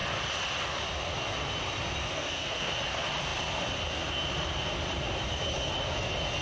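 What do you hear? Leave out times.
Boeing 707-331B(KC) tanker's four Pratt & Whitney JT3D turbofans spooling up on the runway for takeoff.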